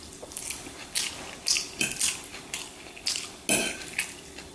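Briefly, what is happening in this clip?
Close-miked eating: biting and chewing meat off a fried chicken leg, with sharp clicks and knocks of cutlery and dishes.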